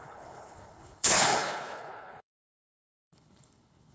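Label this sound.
rifle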